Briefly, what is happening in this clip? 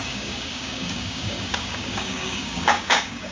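Hard plastic clicks and taps as a 3D-printed stand's clamp is handled and fitted onto a plastic toy vehicle.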